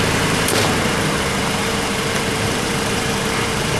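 A car engine idling steadily, with one sharp click just under a second in.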